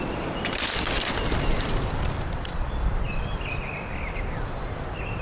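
Dry reed thatch rustling and crackling as a man works on the roof peak, loudest in a brief scraping burst about half a second in. About halfway through, small birds start chirping over a low background rumble.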